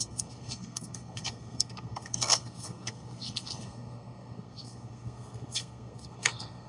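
Scattered small clicks and rustles as a cardboard board book is picked up and handled, the strongest about two and a half seconds in, over a low steady hum.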